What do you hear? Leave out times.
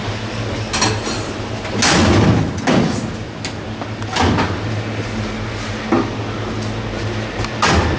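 Stainless steel food pans and lids knocking and scraping against a metal serving counter as they are set into its wells. There are several clanks.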